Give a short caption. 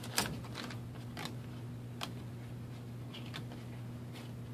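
Trading cards being handled and a foil booster pack wrapper crinkling and tearing open: short scattered bursts of rustling.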